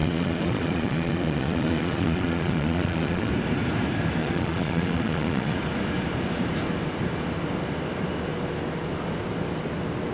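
Freight train of loaded open wagons rolling away on the rails: a steady rumble of wagon wheels that slowly fades as the train recedes.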